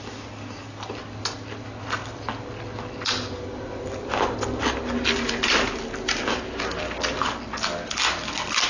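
Close-miked chewing of a mouthful of Spam and rice: wet mouth smacks and scattered crisp clicks and crunches, busier and louder from about halfway through.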